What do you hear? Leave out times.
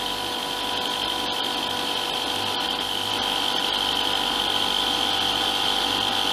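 Small Stirling machine, driven in reverse by its electric motor to work as a heat pump, running steadily: a continuous mechanical hum with a steady whine that slowly grows louder.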